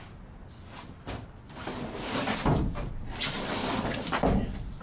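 A large thin sheet of leftover wall sheeting being dragged out of a cluttered storage cupboard: scraping and rustling, with three knocks as it catches and bends.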